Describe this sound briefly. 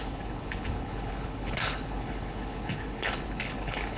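Irregular light clicks and taps as small hard objects are handled, a couple of dozen spread unevenly with a few sharper knocks among them.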